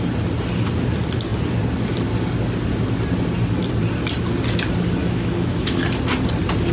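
A person chewing and biting into a fried chicken wing up close: scattered soft wet clicks and crackles from the mouth, a second or so apart, over a steady low background hum.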